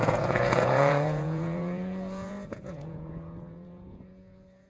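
Rally car accelerating hard away on a gravel stage, with a rush of tyre noise over the first second. The engine note climbs, drops with an upshift a little under three seconds in, then climbs again as it fades into the distance.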